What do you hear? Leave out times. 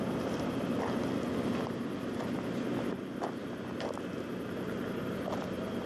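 Western Star semi truck's diesel engine idling steadily, with scattered sharp clicks over it.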